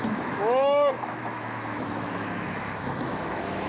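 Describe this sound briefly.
Street traffic, cars passing one after another in a steady rise and fall of road noise.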